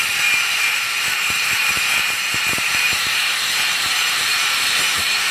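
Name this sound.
angle grinder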